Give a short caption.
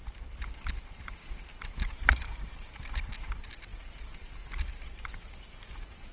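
Cyclocross bike rolling over a bumpy dirt singletrack, with irregular rattles and knocks from the bike as it hits the ruts.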